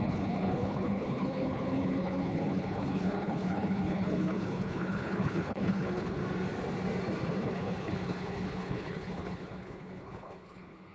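Comeng electric suburban train pulling away from the platform. A whine rises slowly in pitch as it gathers speed, over a steady low hum and wheel and rail noise. The sound falls away near the end.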